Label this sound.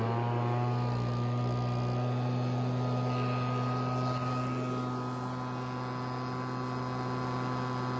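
leaf blower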